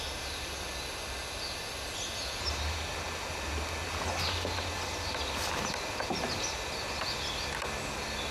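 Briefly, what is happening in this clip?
Outdoor ambience: faint small-bird chirps over a low steady rumble, with a few sharp clicks.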